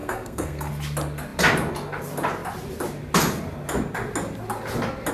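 Table tennis rally: the plastic ball clicking off rubber paddles and a small table about three times a second, in an uneven rhythm.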